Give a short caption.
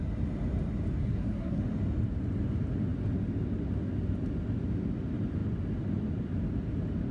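Cabin noise of a Boeing 737 rolling down the runway just after touchdown: a steady low rumble, heard from inside the cabin.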